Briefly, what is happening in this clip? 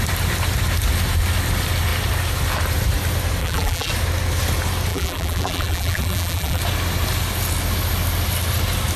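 Meat and vegetables sizzling in a cauldron over a wood fire, a steady hiss with scattered sharp crackles.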